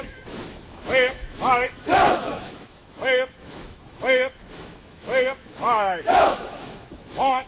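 Men's voices shouting short, sharp calls about once a second, cheering on a soldier doing a hex-bar deadlift, with louder, rougher yells about two and six seconds in.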